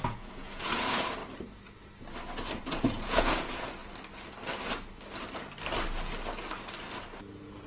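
Crumpled brown kraft paper rustling and crinkling in irregular bursts as a cat burrows underneath it inside a long cardboard box, dying down near the end as the cat settles.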